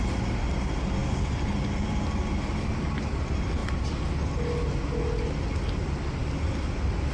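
Steady low rumble of road traffic in outdoor city ambience, with a sharp click just after the start and two short beeps about four seconds in.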